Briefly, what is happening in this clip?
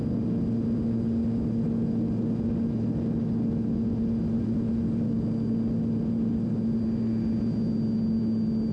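Model aeroplane's motor and propeller running in flight, heard close behind the propeller with air rushing past.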